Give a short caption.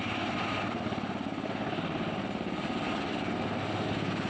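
Swiss Air Force AS532 Cougar helicopter taxiing with its twin turboshaft engines and rotors running. The sound is steady, with a low hum and a thin high whine over it.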